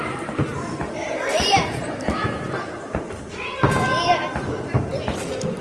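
Children's voices and calls in a large gym hall, with scattered knocks of a basketball bouncing on the hard floor.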